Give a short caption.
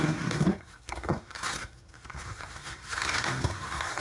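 Yellow padded paper mailer being slit with a folding knife blade and pulled open by hand: irregular paper rustling with a few sharp clicks.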